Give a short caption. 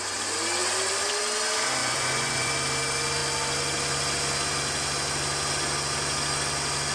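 A few knocks.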